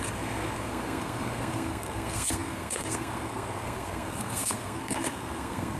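Tarot cards of ordinary paper stock slid one at a time off a handheld deck, giving several short paper swishes and flicks, some in quick pairs.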